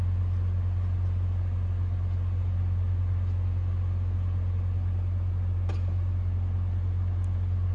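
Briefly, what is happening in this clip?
Steady low mechanical hum.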